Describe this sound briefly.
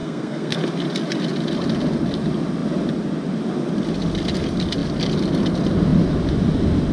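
Wind gusting on the microphone over a steady wash of surf, with scattered light clicks and rustles as a hooked sea bass and lure are handled.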